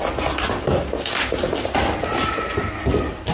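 Irregular clicks and knocks, about one every half second, as plastic-wrapped parts and a cardboard box are handled and shifted on a tiled floor.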